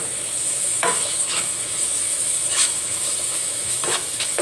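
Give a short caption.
Ground chuck frying in a pan with a steady sizzle, nearly cooked through, while a utensil knocks and scrapes against the pan as the meat is stirred.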